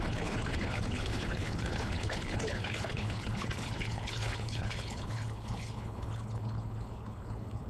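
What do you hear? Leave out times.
Water pouring from a jug into a pressure canner used as a water bath canner, splashing over the lids of the filled jars.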